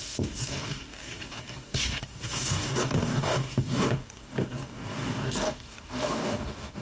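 Blu-ray disc being slid out of a cardboard slot in a disc book and handled: irregular rubbing and scraping of disc against cardboard, with two sharp knocks about a half and two seconds in.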